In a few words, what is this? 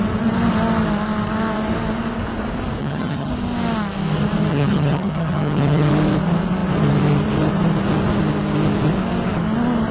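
drone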